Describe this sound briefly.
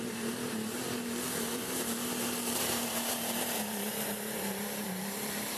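Turbocharged limited light super pulling tractor's engine at full throttle, hauling the weight-transfer sled down the track.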